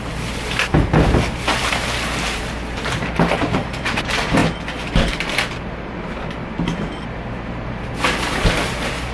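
Plastic grocery bags rustling and crinkling as groceries are unpacked, with a few sharp knocks of items being handled and set down and the refrigerator door being opened.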